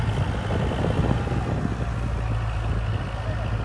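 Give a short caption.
Diesel engine of a Kubota MU4501 45 hp tractor running steadily under load as it pulls a hydraulic reversible plough through heavy black cotton soil.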